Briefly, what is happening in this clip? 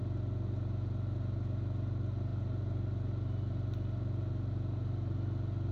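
Four-wheeler (ATV) engine running steadily while being ridden, a low, even drone that holds the same pitch throughout.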